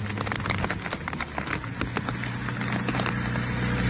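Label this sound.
vehicle engine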